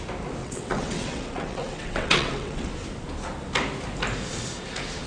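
Room sounds from people seated at a meeting table: a low steady hum with about five small knocks and rustles spread over a few seconds.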